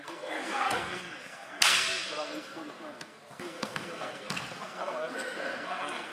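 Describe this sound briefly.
Sounds of an indoor pickup basketball game: a basketball bouncing on the gym floor and players calling out.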